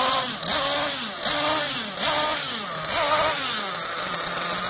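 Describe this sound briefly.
RB nitro engine in a Thunder Tiger ST1 truggy running on a stand, being blipped in several bouts of quick revs, each rising and falling in pitch, with steady idling between. The engine is on its first start-up and not yet tuned.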